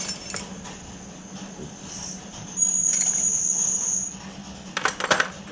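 Steel wrenches clinking against each other and the metal drawer of a tool cabinet as they are sorted into place, with a few clinks near the start and a louder cluster near the end. A thin, high, steady whine sounds for about a second and a half in the middle, over a low steady hum.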